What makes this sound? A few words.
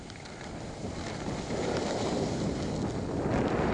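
wind noise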